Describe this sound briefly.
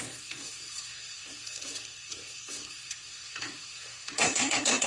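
Diced onion sizzling in olive oil in a stainless steel pot, stirred with a silicone spatula that scrapes softly over the bottom.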